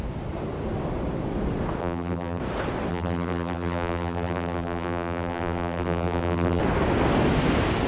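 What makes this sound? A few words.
sea waves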